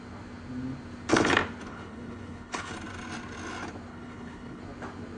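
Scraping and rubbing on a metal BGA reballing stencil held over a chip: a short sharp scrape about a second in, then a longer rasping rub, over a faint steady hum.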